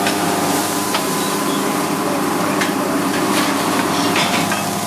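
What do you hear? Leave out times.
Steaks sizzling on a hot griddle and char grill, with occasional clicks of metal tongs against the grate. A steady mechanical hum runs underneath.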